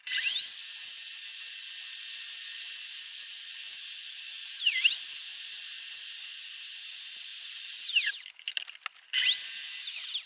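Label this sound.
router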